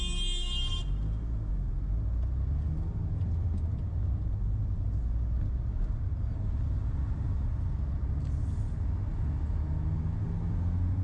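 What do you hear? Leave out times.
Steady low rumble of a 2011 Renault car driving through city traffic.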